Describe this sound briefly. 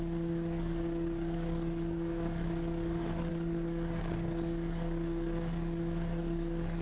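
Short Skyvan's twin turboprop engines and propellers on the takeoff run, heard from the cockpit.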